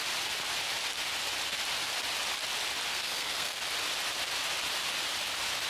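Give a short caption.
Steady rain falling on woodland leaves and undergrowth, an even hiss that does not let up.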